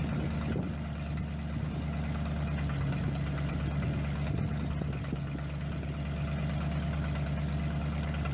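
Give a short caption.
Eight-cylinder gas engine of a 1979 Ford F800 truck idling steadily.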